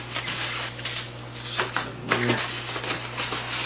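Clear plastic bags holding drone propeller blades crinkling and rustling as they are handled and pulled from the packaging, with a few light ticks.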